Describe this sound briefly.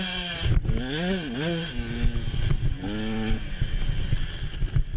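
Dirt bike engine being ridden hard, its pitch climbing and dropping over and over as the throttle is opened and closed.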